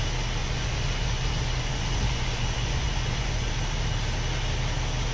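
Steady low vehicle engine drone with an even rushing hiss over it, unchanging throughout.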